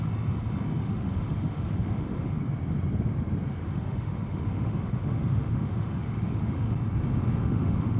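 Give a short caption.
Honda Click scooter's single-cylinder engine running under way, with wind rushing past, growing steadily louder as it gains speed.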